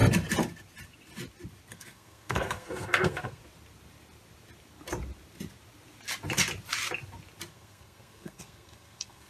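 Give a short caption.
Handling noises at a workbench.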